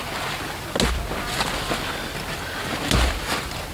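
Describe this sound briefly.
Rhubarb stalks snapping crisply as they are cut with a knife and pulled from the plant: about eight sharp snaps at irregular intervals, with the large leaves rustling in between.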